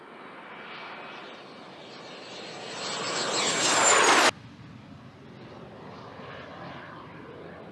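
Soko G-2 Galeb's single Rolls-Royce Viper turbojet in flight: jet noise swells to a loud peak with a high whine about four seconds in, then cuts off suddenly, and fainter jet noise follows.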